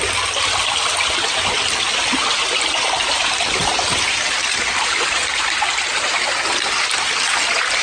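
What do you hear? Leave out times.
Small creek running steadily, with a few sharp clicks over it.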